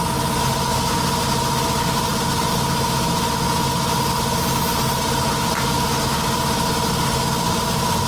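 A motor-driven machine running steadily at constant speed, an even hum with a clear whine on top.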